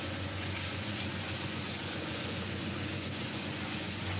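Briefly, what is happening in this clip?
Diesel locomotive engine running steadily with a low, even drone.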